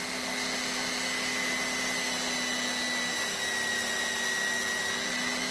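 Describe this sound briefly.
Handheld electric belt sander mounted upright on a bench, running steadily with a low hum and a high whine while a small wood block is held against the belt to round over its edges.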